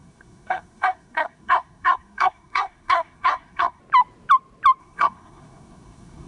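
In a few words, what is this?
turkey call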